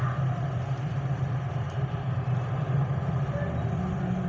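A steady low mechanical hum, like an engine or motor running at idle.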